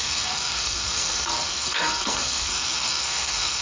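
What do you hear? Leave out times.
Sausage, peppers, onions and potatoes sizzling on a hot flat-top griddle, a steady frying hiss broken by sharp scrapes and taps of a metal spatula on the griddle plate.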